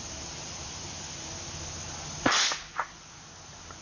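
A single shot from a Hatsan Escort .22 LR bolt-action rifle about two and a half seconds in: a sharp, loud crack. A fainter crack follows about half a second later.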